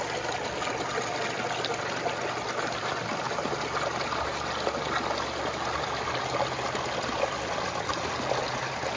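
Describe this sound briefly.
Shallow river water running over and between rocks, a steady trickling flow.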